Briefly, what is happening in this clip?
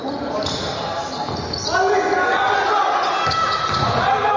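A basketball bouncing repeatedly on a hardwood court during play, with voices calling out, echoing in a large hall.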